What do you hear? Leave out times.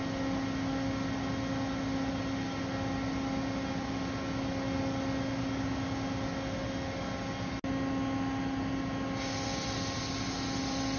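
Doosan DCM 2740 CNC bridge mill running with a steady machine hum: a fixed low tone with higher whines over it while the spindle head moves.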